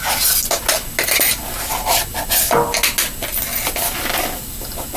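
Small scoop scraping and clinking inside a cornstarch canister and against a metal mixing bowl while measuring out scoops. It gives a run of sharp clicks and scrapes, bunched about a second in and again around three seconds.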